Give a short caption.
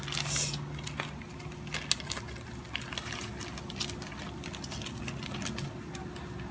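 A plastic bag of terrarium substrate rustling and being handled, with scattered clicks and taps, over a steady low machine hum.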